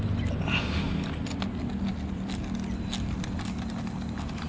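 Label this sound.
slingshot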